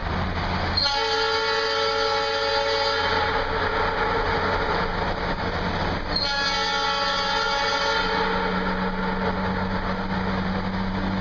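Two long blasts of a Nathan triple-tone air train horn, sounding two of its chimes as a chord, the first about half a second in and the second about six seconds in, each ringing on and fading in the tunnel. A car's engine hums steadily underneath.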